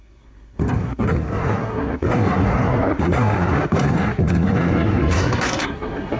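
A run of loud booms and crashing blasts, starting suddenly about half a second in, with fresh blasts every half second to a second, and cutting off abruptly near the end.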